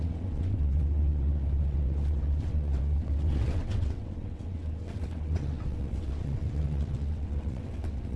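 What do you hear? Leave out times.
Interior of an Alexander Dennis double-decker bus on the move, heard from the upper deck.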